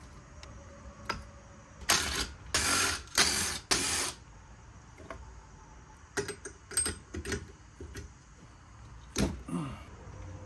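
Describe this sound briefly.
Small-engine teardown on a workbench.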